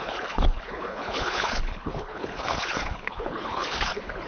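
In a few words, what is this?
wading footsteps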